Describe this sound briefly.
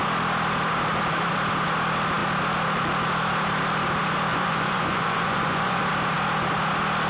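Motorcycle engine running at a steady cruise under a loud, even rush of wind noise.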